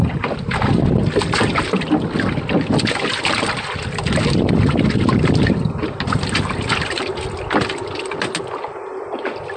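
Wind buffeting the microphone over water splashing around a small wooden boat, with scattered knocks and taps on the boat's boards; the wind eases near the end.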